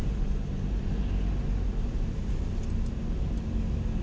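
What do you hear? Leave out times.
Car driving on a wet, snowy road, heard from inside the cabin.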